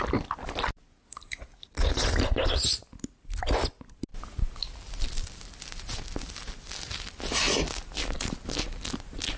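Close-miked ASMR eating sounds: bites and chewing with crunchy, crackly mouth noises. There is a short pause about a second in and another near the end.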